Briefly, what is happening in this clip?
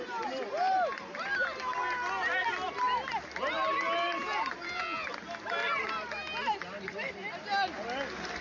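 Football fans at the pitchside shouting and calling out to players as they pass, many voices overlapping.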